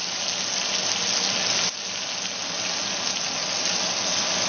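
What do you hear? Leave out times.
Ribeye steak frying in melted butter in a hot cast iron skillet, sizzling steadily as it is basted.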